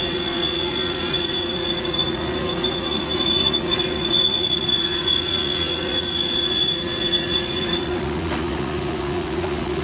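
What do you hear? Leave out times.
Striebig vertical panel saw running with a high-pitched whine.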